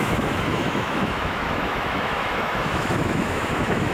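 Wind buffeting the microphone over a steady low rumble of airport vehicle noise.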